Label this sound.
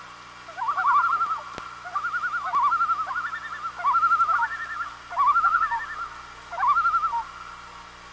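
bird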